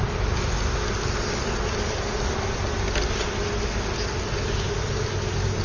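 Honeybees of an opened, queenright hive humming steadily.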